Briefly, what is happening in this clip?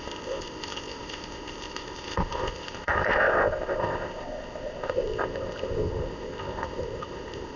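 Underwater sound picked up by the speargun camera: a run of sharp clicks and knocks and short bursts of bubbling, rushing water as the freediver moves and handles the gun.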